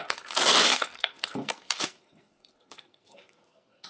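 Oreo cookies being snapped in half: a loud crunch about half a second in, followed by a few short sharp clicks as the pieces break and are set down.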